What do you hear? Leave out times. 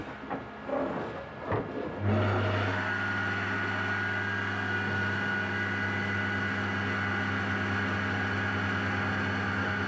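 CNC milling machine: a steady hum.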